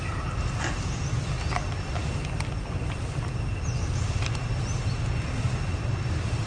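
Outdoor ambience: a steady low rumble under a thin, steady high-pitched hum, with a few faint clicks and a brief high chirp about four seconds in.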